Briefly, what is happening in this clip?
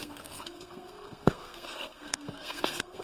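Insects buzzing in short, repeated hums, with irregular clicks and scuffs of footsteps on concrete steps littered with dry leaves.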